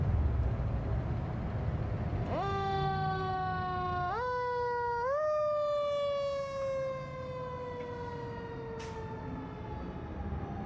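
Spartan pumper fire engine's siren starting up about two and a half seconds in over the truck's low engine rumble. It is pushed up in pitch twice in quick steps, then slowly winds down in pitch as the truck pulls away.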